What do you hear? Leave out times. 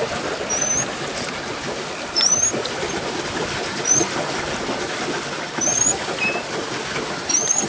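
Pedal boat under way on a lake, its paddle wheel churning the water steadily.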